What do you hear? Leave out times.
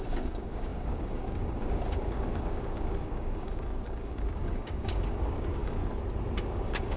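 Truck driving down a road, heard from inside the cab: a steady engine and road rumble.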